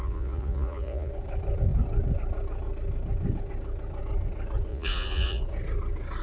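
Belarus MTZ-82.1 tractor's four-cylinder diesel engine idling steadily while the chisel plough stands still.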